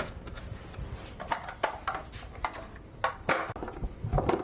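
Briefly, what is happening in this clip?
Electric food processor chopping raw chicken patty mixture. First come scraping, knocks and clicks as the mixture is scooped into the plastic bowl and the lid is fitted.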